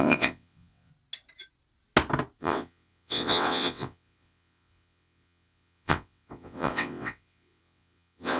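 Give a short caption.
Drinking glasses being set down on a cabinet shelf: a long string of separate clinks and knocks of glass against the shelf and against other glasses, with short silences between.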